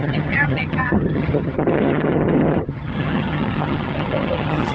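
A car driving on a rough dirt road, heard from inside the cabin as a continuous low rumble. About one and a half seconds in, a loud rush of noise lasts about a second and cuts off sharply.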